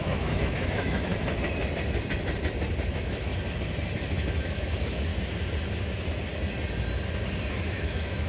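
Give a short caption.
Freight train cars rolling past at speed: a steady rumble with the clatter of steel wheels over the rails.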